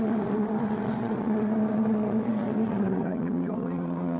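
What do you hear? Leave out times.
Junior sedan race cars running together on a dirt speedway oval, their engines held at high revs in a steady drone.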